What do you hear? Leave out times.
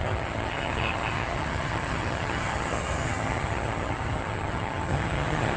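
Heavy loaded diesel trucks climbing a steep hill in low gear, their engines labouring with a deep rumble, over a steady hiss of tyres and rain on a soaked road.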